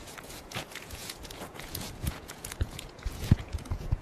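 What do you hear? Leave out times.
Hands rubbing, scratching and tapping on a zippered hard-shell first aid kit case.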